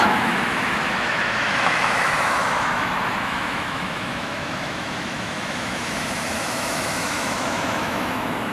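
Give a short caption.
The GE90 turbofans of a Boeing 777-200LR running at taxi power make a steady jet rush.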